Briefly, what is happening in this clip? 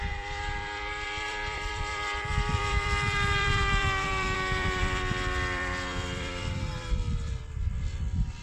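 Radio-controlled aerobatic model plane in flight, its O.S. FS-155 Alpha single-cylinder four-stroke glow engine running with its original, louder propeller.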